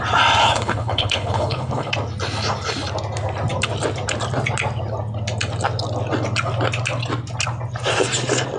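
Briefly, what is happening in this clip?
Close-up eating sounds: chewing and crunching of raw vegetables and octopus, many short clicks and crunches, over a steady low hum.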